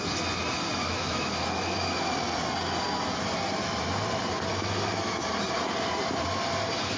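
Engine of a lifted off-road SUV working as it climbs a steep snowy mound, its level swelling and easing, with a couple of faint knocks about halfway through.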